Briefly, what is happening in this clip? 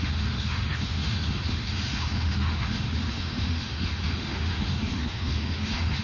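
Loaded coal hopper cars of a freight train rolling past: a steady low rumble of steel wheels on rail.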